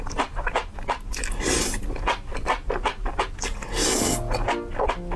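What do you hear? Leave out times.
Close-miked slurping and chewing of spicy enoki mushrooms, a quick run of wet smacks and sucking sounds.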